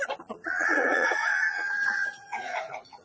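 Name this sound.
rooster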